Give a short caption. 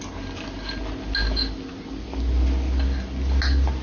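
Chopped red onion being tipped into a pot by hand.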